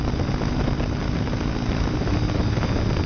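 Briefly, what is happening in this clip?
Harley-Davidson Softail Deuce's 88-cubic-inch V-twin running at a steady cruise through Vance & Hines baffles, with wind rushing over the microphone.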